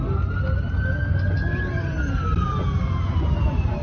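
Emergency vehicle siren wailing in a slow rise and fall of pitch, peaking about halfway through and dipping before it climbs again near the end, over a steady low rumble of traffic.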